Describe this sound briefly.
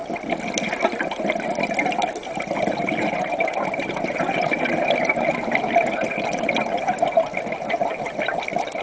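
Scuba diver breathing through a regulator underwater.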